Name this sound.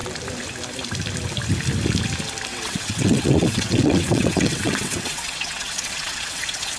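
bleating animal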